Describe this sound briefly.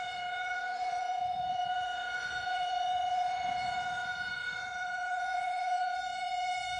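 Federal Signal 2001-SRN electromechanical warning siren sounding a steady single tone at constant pitch. Its level swells and fades slightly as the rotating horn turns.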